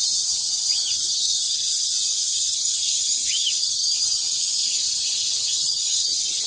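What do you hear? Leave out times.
Steady, high-pitched drone of a summer insect chorus, with a few short, faint bird chirps over it.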